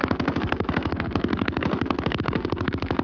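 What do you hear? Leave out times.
Browning water-cooled machine gun firing a long, continuous burst of rapid, evenly spaced shots.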